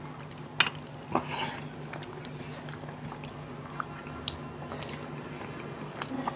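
Eating sounds close to the microphone: chewing and soft squishes as rice and fish curry are eaten by hand, with a few sharp clicks and a louder click near the end. A faint steady hum sits underneath.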